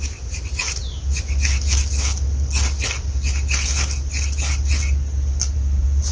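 A ferrocerium rod scraped again and again with a steel blade, a quick run of short rasping strikes, about three a second, throwing sparks to light tinder. The strikes start about half a second in and stop near the end.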